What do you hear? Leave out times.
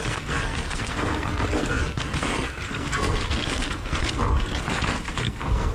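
Mountain bike ridden fast down a rocky trail, heard from a rider-mounted action camera: tyres rumbling and rattling over rocks, with frequent clattering knocks from the bike and a steady low rumble on the microphone.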